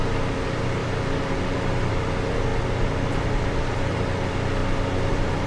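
Small desk fan running steadily: an even rush of air with a low motor hum underneath.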